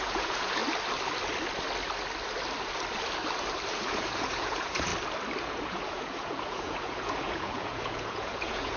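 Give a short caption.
A small river running, a steady rush of flowing water.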